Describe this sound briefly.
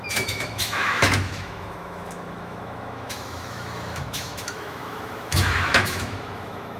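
Automatic double-flyer armature winding machine running.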